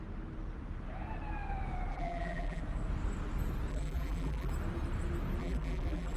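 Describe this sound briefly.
Road traffic rumbling steadily.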